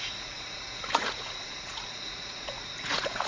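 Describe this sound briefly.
A hooked flathead catfish splashing at the water's surface beside the boat.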